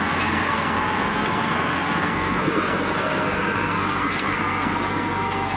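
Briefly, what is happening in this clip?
Massey Ferguson 375 tractor's four-cylinder diesel engine running steadily under load as it pulls a 16-disc offset harrow through the soil.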